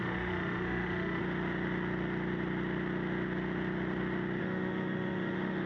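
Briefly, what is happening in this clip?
Motorcycle engine and exhaust running at a steady cruising speed, with the pitch holding even, over a rush of wind on the microphone.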